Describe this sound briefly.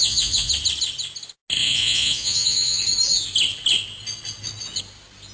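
Birds chirping and trilling in rapid high runs, one short stretch of recorded birdsong looped over and over.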